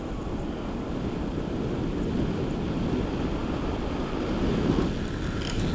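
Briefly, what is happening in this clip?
Wind rushing over a camera microphone in flight under a tandem paraglider: a steady low roar of airflow.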